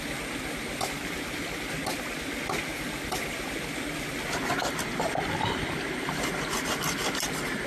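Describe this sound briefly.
Cleaver chopping through a large raw fish onto a wooden chopping board.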